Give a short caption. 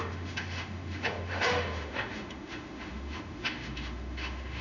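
Hammer blows on the steel steering knuckle of a Dana 44 front axle, driving the old tie rod linkage loose.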